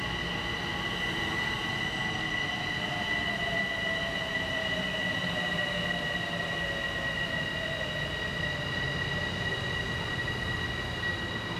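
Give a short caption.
Metro-North commuter train coming through: its rumble builds.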